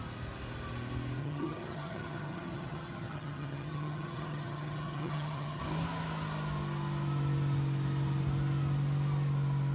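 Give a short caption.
Off-road competition vehicle's engine running hard under load, its revs rising, dropping and holding steady for stretches.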